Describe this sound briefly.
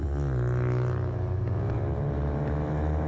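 Several mini GP race motorcycles running hard round the circuit, their engines revving and shifting so the pitch keeps rising and falling, with sudden swings as bikes pass close by. A steady low engine drone runs underneath.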